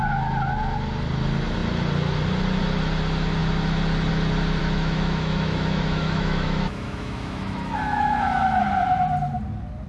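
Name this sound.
pickup truck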